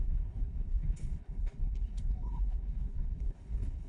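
Inside an airliner's cabin as it rolls along the runway after touchdown: a steady low rumble of engines and wheels, with a few light clicks or rattles from the cabin.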